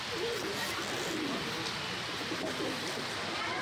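White domestic pigeons cooing, a few low calls over a steady background hiss.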